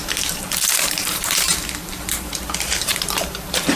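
Plastic snack packaging crinkling as it is handled, in a quick run of crackles. The crinkling is loudest about a second in and is followed by scattered smaller crackles.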